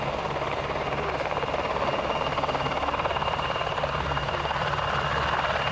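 PZL-Świdnik W-3A Sokol helicopter flying: a steady, loud rapid beat of the main rotor with a thin high whine from its twin turboshaft engines running over it.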